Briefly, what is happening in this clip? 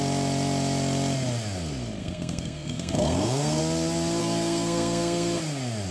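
Small Maruyama engine on a pole hedge trimmer running just after a pull start.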